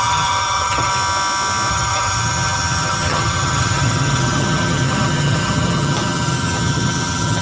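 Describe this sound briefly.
Electric heat gun running steadily, a constant whine of its fan motor with rushing air, heating a motorcycle headlight housing to soften the adhesive that holds the cracked lens. A few faint taps from handling the headlight.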